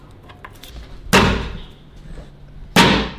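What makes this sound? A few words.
cleaver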